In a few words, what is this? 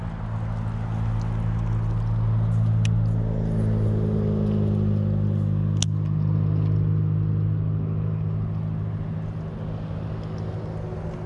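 boat motor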